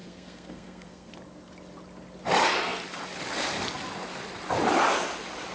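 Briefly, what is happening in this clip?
Bigg's (transient) killer whales surfacing and exhaling.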